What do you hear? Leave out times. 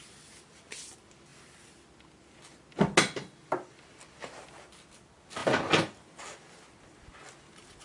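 Hand tools and small metal parts being handled on a concrete floor: scattered clinks, scrapes and clatters.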